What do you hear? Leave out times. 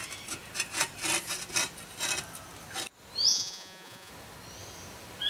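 A steady hiss cuts off suddenly.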